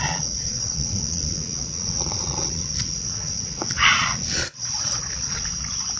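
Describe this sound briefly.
Insects buzzing steadily in a high-pitched, unbroken drone. Short soft clicks and brief low murmurs are scattered over it.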